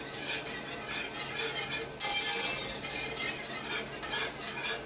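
Stainless wire balloon whisk stirring thin roux-and-bone-broth gravy in an enameled cast-iron pan: a steady run of quick wet swishes, with the wires scraping and clinking on the pan. The strokes get louder for a moment a little past two seconds in.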